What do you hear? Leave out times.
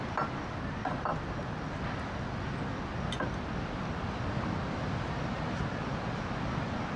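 Water running from a plastic water jug's spigot into a camping kettle.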